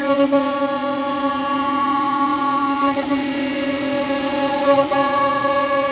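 CNC router spindle and end mill cutting 12 mm 5083 aluminium plate, giving a steady pitched hum that dips briefly twice partway through.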